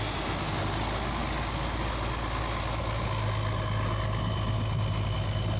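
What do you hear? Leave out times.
Inboard engine of a wooden towing boat running steadily as it passes close by, its propeller churning the water.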